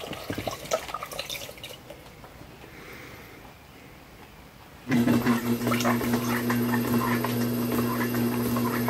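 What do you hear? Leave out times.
Electric pottery wheel motor humming steadily under the wet rubbing of hands and a sponge on spinning clay.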